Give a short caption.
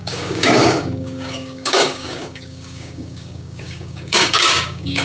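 A handful of short clinks and knocks from a dinner plate and a small sauce bowl being handled while momos are picked up and dipped.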